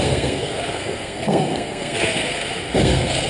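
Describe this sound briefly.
Indoor ice hockey rink during play: a steady hiss of skating and arena noise with several dull thuds at irregular intervals.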